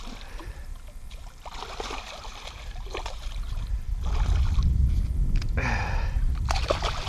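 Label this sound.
fish splashing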